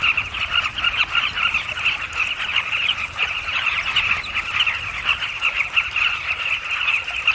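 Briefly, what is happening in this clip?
A colony of carmine bee-eaters squawking, a dense, unbroken chatter of many short overlapping calls. These are excited alarm calls from birds mobbing a boomslang at their nest burrows.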